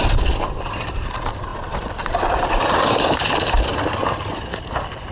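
Electric RC truck driving over loose dirt and gravel: tyres scraping and crunching, with scattered small knocks. It is loudest at the start and again about two and a half to three and a half seconds in.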